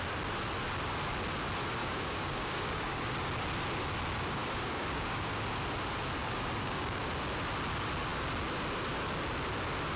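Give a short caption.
RS-25 liquid-hydrogen/liquid-oxygen rocket engine firing in a static hot-fire test on its test stand: a loud, steady rushing noise that holds even with no break.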